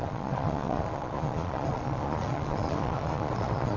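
Steady running noise heard from inside an Indian Railways passenger coach of the Saurashtra Mail, the wheels running on the track at about 105 km/h.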